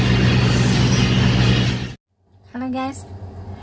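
Young jackfruit stir-fry sizzling in a wok over a steady low hum, cutting off abruptly about two seconds in. This is followed by a brief vocal sound from the cook.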